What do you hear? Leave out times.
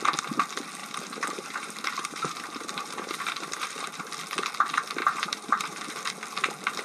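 Steady underwater crackling and clicking of small rocks rolling across the sea floor as the current and tide move them: a dense, continuous patter of tiny ticks.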